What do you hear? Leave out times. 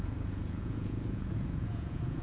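Dirt bike engine running as the bike is ridden over a rocky dirt track, its note rising and falling with the throttle.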